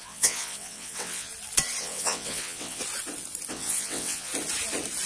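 A metal spatula stirring and scraping food in a metal wok as it fries, with a faint sizzle. Two sharp knocks of the spatula against the pan come about half a second and one and a half seconds in, followed by scraping strokes about two or three a second.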